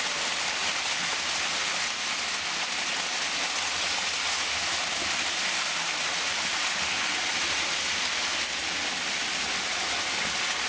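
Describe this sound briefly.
Lionel O-gauge toy trains running on three-rail metal track: a steady rushing rattle of wheels and electric motors with no break.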